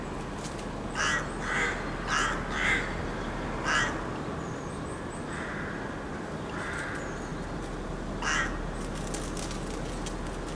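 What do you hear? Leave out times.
Rooks cawing at their nests.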